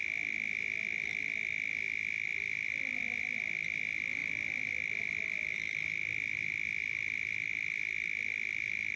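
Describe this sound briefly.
Night chorus of frogs: a continuous high-pitched trill holds steady throughout.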